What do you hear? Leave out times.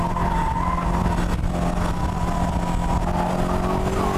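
Subaru WRX STi's turbocharged flat-four engine running hard on a track lap.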